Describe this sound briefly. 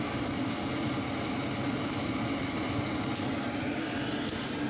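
MSR MicroRocket canister stove burning at full flame, a steady rushing hiss of the gas burner.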